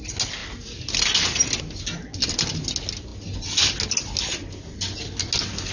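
Clear plastic clip hangers with metal hooks being pushed along a metal clothing rail, giving an irregular string of sharp clicks and short scrapes as they knock together and slide.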